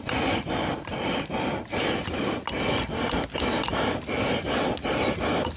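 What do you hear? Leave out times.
Hammer blows on a red-hot metal poker laid across the poll of an axe used as an improvised anvil, bending a hook into the poker's end.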